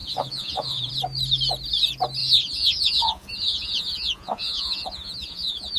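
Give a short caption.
A brood of ten-day-old Aseel chicks peeping continuously in a dense chorus of high, quickly falling chirps.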